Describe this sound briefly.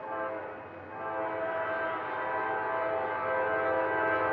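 Norfolk Southern GE C40-9W diesel locomotive horn sounding for a grade crossing.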